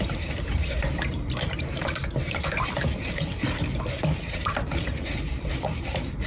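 Silicone spatula stirring milky dough liquid in a plastic bowl: faint, irregular sloshing and small splashes and clicks.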